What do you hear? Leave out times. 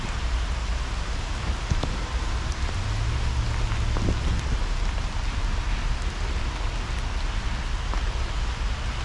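Steady outdoor hiss with a low rumble underneath and a few small scattered clicks.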